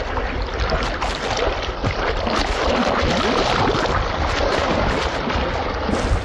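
River water rushing steadily, with one brief louder noise about three seconds in.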